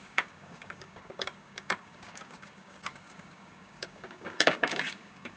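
Small clicks and light scrapes of a small screwdriver working the screw terminals of an amplifier board's terminal strip as speaker wires are fastened in, a few separate clicks, then a quicker cluster about four to five seconds in.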